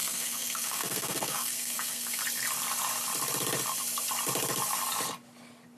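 Bathroom sink tap running, turned on with a click at the start and shut off abruptly near the end. Three times the stream breaks into a brief, rapid rattling splash as a cartridge razor is rinsed under it.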